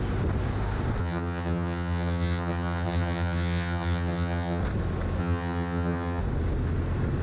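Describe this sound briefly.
Vehicle engine running at speed, a steady low drone under heavy wind noise on the microphone.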